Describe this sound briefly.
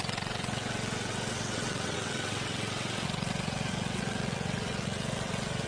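Craftsman riding lawn mower's engine running steadily as it drives, a low, even engine note whose pitch steps up or down a few times.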